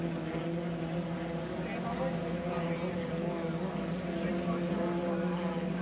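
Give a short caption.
2.5-litre stock racing hydroplanes running flat out, a continuous engine drone whose pitch slowly rises and falls as the boats race around the course.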